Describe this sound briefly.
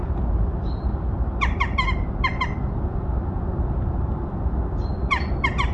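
Tame jackdaw giving short, sharp calls.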